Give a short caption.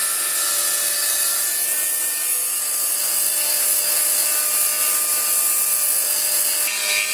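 Handheld electric angle grinder cutting and throwing sparks, a continuous loud grinding noise.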